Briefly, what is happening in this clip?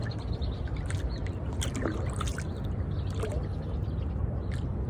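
Water lapping and trickling against the side of a Northstar Northwind 16 canoe heeled over with its gunwale riding just above the surface.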